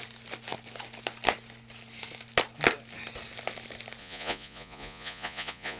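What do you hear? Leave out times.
Bubble wrap being crumpled and pulled apart by hand while a package is unwrapped, with irregular sharp crinkling and crackling throughout.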